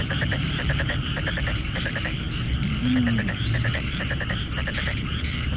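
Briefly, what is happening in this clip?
A chorus of frogs calling: many overlapping short chirps and rapid pulsed trills repeating steadily.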